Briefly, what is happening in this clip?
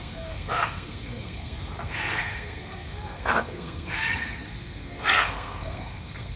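Great green macaws giving about six short, harsh, raspy calls.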